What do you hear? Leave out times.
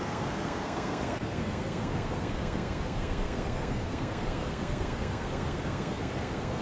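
Floodwater rushing through rapids and breaking against bridge piers: a steady wash of white-water noise from a river running high after a heavy rainstorm.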